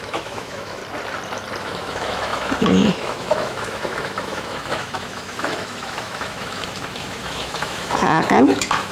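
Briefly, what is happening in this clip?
Banana prawns frying in hot oil in a small frying pan, a steady sizzle as they are turned with tongs.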